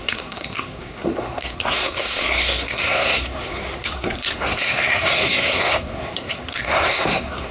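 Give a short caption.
Close-up eating sounds of braised chicken pieces being bitten, chewed and pulled apart by hand.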